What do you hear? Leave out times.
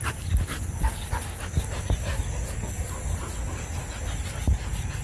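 Two Belgian Malinois play-wrestling over a tennis ball, panting and scuffling, with many irregular sharp knocks and clicks throughout.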